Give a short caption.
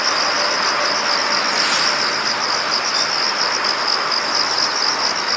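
Steady chorus of insects, a shrill, finely pulsing high trill over a soft hiss.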